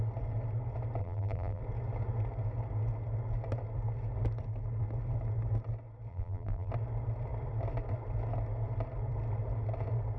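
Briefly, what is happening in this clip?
Bicycle rolling over a paved path, heard through a seat-post-mounted GoPro Hero 4 in its housing: a steady low rumble with frequent small clicks and rattles as the bike and camera mount jolt over bumps and pavement joints.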